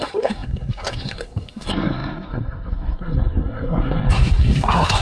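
A hooked fish splashing repeatedly at the water's surface beside a small boat as it is reeled in, in a run of short sharp splashes. Wind buffets the microphone throughout, growing louder toward the end.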